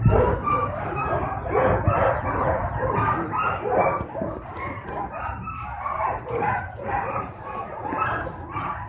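A dog whining and yipping in many short, high cries, one after another.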